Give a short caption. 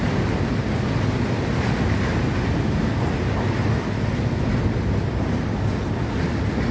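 Train running over a steel truss bridge, heard through an open carriage window: a loud, steady rumble of wheels on the rails and bridge with wind on the microphone.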